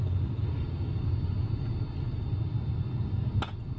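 Steady low background rumble, with a single sharp click near the end as a metal hand trowel is picked up.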